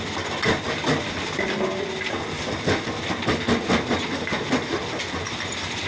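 Vibrating grizzly feeder running under a load of large stones: a steady, loud mechanical rumble with irregular knocks of rock on the steel deck and grizzly bars.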